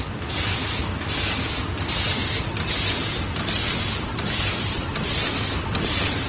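Ripple paper cup sleeve forming and hot-melt gluing machine running at production speed: a steady low hum under a hiss that swells and falls in a regular cycle, a little more than once a second.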